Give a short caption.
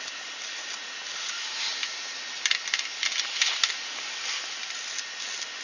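Irregular metallic clicks, taps and scrapes of a welded steel workpiece and an arc-welding electrode holder being handled at a vise, over a steady hiss.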